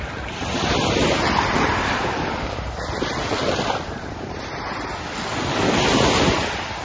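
Small waves breaking and washing up on a sandy beach, swelling louder twice, with wind buffeting the microphone.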